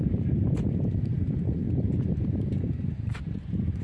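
Wind buffeting a phone's microphone: a steady low rumble, with a couple of brief clicks from the phone being handled.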